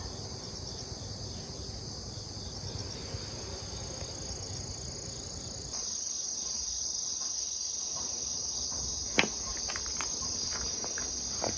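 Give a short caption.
Crickets trilling steadily in a continuous high chorus.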